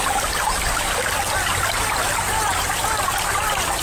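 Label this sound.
water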